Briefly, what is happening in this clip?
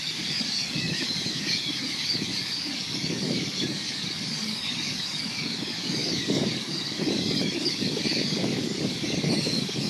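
A large flock of gulls calling all at once over dumped bread: a dense, unbroken chorus of overlapping squealing cries.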